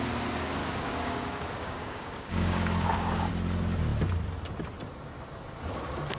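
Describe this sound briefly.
Cars driving up a rough gravel track, the engine sound building as they approach.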